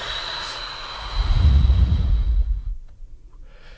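A long breathy sigh close to a microphone. It swells to a rumble of breath hitting the mic around the middle and dies away about three seconds in.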